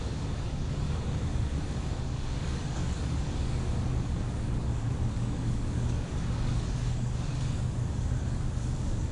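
Steady spray of rinse water hitting a car's painted panels, washing the shampoo off, over a steady low machine hum.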